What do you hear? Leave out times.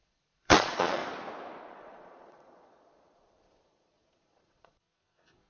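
A single shot from an IZh-27 double-barrelled shotgun, fired at a duck on a forest lake.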